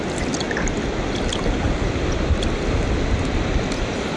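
Steady rush of river current flowing past a wading angler, with a few scattered faint ticks.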